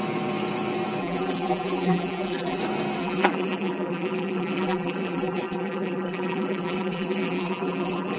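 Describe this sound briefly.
Steady electrical mains-type hum.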